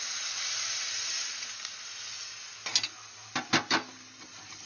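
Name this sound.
sizzling pan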